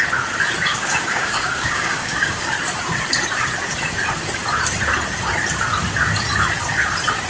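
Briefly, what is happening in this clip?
Steady rain.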